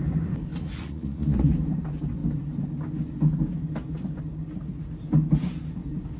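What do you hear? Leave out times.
Steady low rumble inside a CNR sleeper carriage of a Thai express train, the running noise of the coach. Light knocks and a few soft rustles of bedding sound here and there on top of it.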